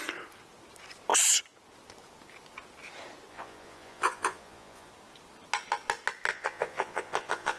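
A short, sharp hissing burst about a second in. Two knocks follow a few seconds later, then near the end a fast, even run of about a dozen sharp clicking knocks, some six a second.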